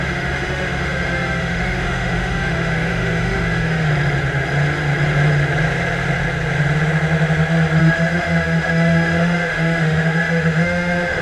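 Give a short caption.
Drone's electric motors and propellers humming steadily, heard through the camera it carries, the pitch drifting slightly as it manoeuvres.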